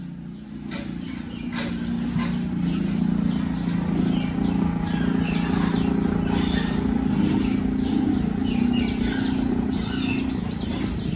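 A bird's short, high rising whistle, repeated about every three to four seconds, over a steady low hum. Scattered light rustles and clicks run alongside, getting louder about one and a half seconds in.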